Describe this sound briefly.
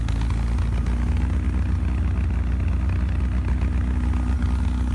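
Robin Hood kit car's rebuilt Ford Pinto four-cylinder engine, bored out to 2.2 litres, idling steadily, its idle speed shifting slightly a few times.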